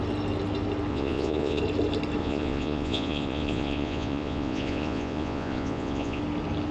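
Filtered water pouring in a steady stream from a plastic filter pitcher into a glass mason jar, filling it.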